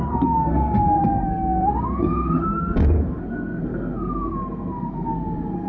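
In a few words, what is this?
siren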